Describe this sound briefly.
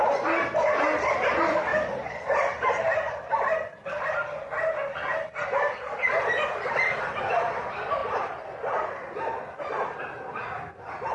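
Dog barking and whining in high yips, almost without pause.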